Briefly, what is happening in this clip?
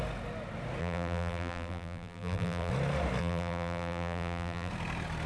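Willys jeep's four-cylinder engine running and being revved in several surges, its pitch rising and falling.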